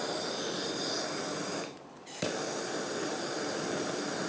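Handheld gas torch hissing as it ignites a bed of dry fuel. It cuts out about two seconds in, is re-lit with a sharp click about half a second later, then hisses steadily again.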